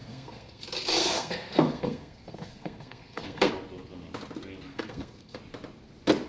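Metal cover panels inside an anesthesia machine being handled: a few scattered knocks and clatters, the sharpest about six seconds in, with quiet talk now and then.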